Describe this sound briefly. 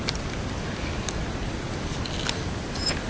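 A quiet background broken by scattered small clicks and short rustles, a few of them sharper knocks.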